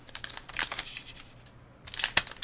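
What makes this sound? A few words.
foil pouch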